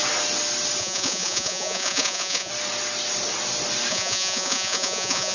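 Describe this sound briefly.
Pet grooming blower running steadily, a rushing stream of air with a faint steady whine as it blows through a dog's thick coat.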